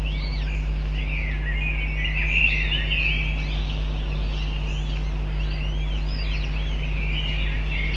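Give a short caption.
Northern goshawk nestlings, two days old, cheeping in quick high-pitched bouts as they beg while being fed, over a steady low hum.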